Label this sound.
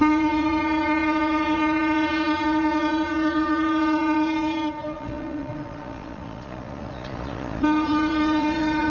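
ship horn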